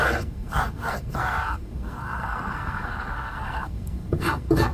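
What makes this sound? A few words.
paintbrush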